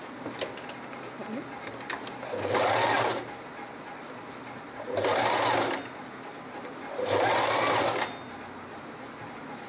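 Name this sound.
sewing machine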